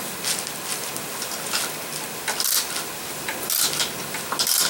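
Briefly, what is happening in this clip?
Small hand ratchet wrench clicking as small bolts on an automatic transmission valve body are tightened by hand.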